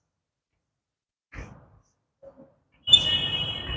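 Chalk on a blackboard, drawing a small diagram. A faint tap comes a little after a second in. About three seconds in there is over a second of chalk scratching with a steady high-pitched squeak.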